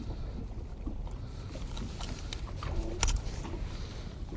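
Steady low rumble of wind and choppy lake water around an open boat, with a few short clicks and knocks about two to three seconds in.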